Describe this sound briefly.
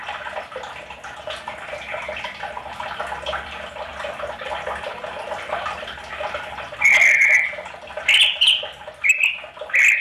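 Caged green leafbird (cucak ijo) singing in bouts of quick, varied chirps and short whistled notes.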